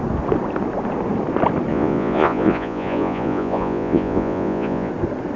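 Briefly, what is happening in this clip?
Flowing river water around a wading angler, with scattered small splashes from a hooked brown trout thrashing at the surface as it is brought to the net.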